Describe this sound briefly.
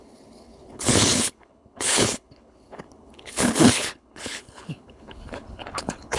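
Close-miked eating of cold spicy noodles mixed with raw shredded cabbage.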